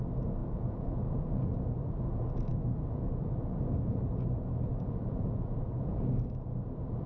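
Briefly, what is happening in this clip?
Ford Fiesta ST's 1.6-litre turbocharged four-cylinder and tyres on the move: steady engine and road noise with a low drone, and faint scattered ticks.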